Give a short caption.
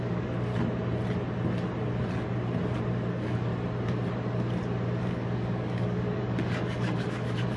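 Steady low hum of a rolled-ice-cream machine's chilled steel plate, with scattered light scrapes and taps of a metal spatula spreading and scoring ice cream on the frozen plate.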